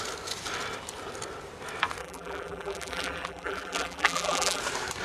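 Rustling of grass and leafy plants with a few light footsteps and sharp snaps, as someone moves through thick vegetation on a slippery bank.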